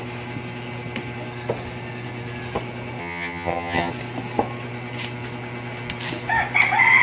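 Fresh purple yardlong beans snapped by hand into short pieces, a series of sharp, crisp snaps a second or so apart, with the pieces dropping into a plastic basket. Near the end, a short wavering call in the background is the loudest sound.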